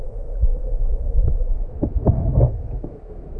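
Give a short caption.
Muffled rush of river water heard through an underwater camera housing, a steady low rumble.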